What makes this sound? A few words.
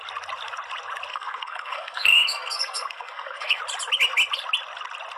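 thrush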